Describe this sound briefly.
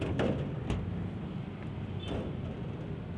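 Diesel locomotive engine running with a steady low drone at slow speed.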